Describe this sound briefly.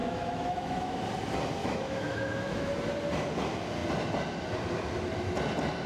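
KiHa 47 and KiHa 40 diesel railcars with their original DMF15HSA engines pulling away under power, the engines growling with a note that rises slowly in pitch.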